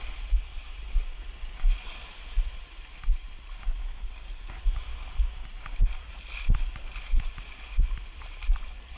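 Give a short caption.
A kayak being paddled out through small breaking surf: water splashing and sloshing against the hull and paddle. Repeated low thumps and a few sharp knocks run through it.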